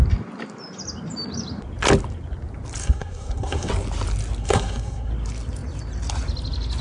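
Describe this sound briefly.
Knife cutting lamb liver on a wooden cutting board: sharp, irregular taps of the blade striking the board, with a few longer slicing scrapes. A brief low rumble comes first.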